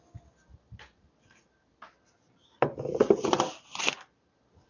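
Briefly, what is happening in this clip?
Handling noises: a few faint taps and knocks.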